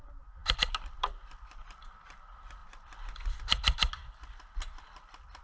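Sharp clicking snaps in two quick clusters, about half a second in and again about three and a half seconds in, with scattered fainter ticks between: airsoft guns firing during play.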